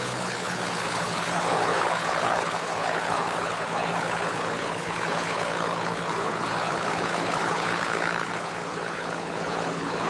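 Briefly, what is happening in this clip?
Piper PA-31-325 Navajo's twin turbocharged six-cylinder Lycoming piston engines and propellers running.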